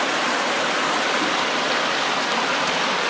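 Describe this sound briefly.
Steady rush of flowing water.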